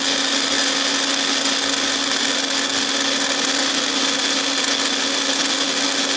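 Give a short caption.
Manual milling machine running steadily with an end mill cutting a helical groove into a workpiece turned by a dividing head: a steady machine whine with a strong low hum and a high tone.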